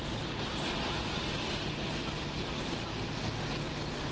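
Steady cabin noise of a vehicle driving at motorway speed: a low engine hum under an even rush of tyre and road noise.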